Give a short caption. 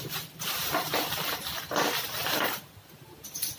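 A clear plastic bag crinkling as a hand rummages through a bagful of loose removed potentiometers, the small parts clicking together.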